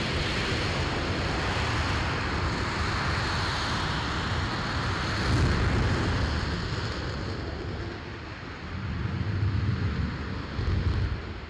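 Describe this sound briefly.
Aerojet Rocketdyne RS-25 liquid-hydrogen/liquid-oxygen rocket engine firing on a test stand.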